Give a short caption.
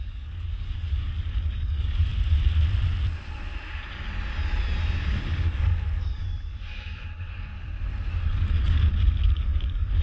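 Wind rushing over the microphone of a paraglider in flight, a deep buffeting rumble that swells and fades in long waves as the glider swings through wingovers and its airspeed rises and falls.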